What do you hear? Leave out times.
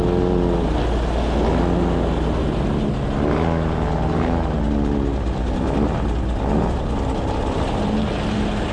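Airboat engine and propeller running at speed, a loud steady roar whose pitch rises and falls several times as the throttle changes.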